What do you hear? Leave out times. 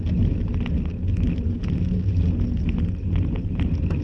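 Bicycle tyres rolling up a coarse chip-surfaced lane, heard through a handlebar-mounted camera: a steady low rumble of road noise with many small rattling clicks.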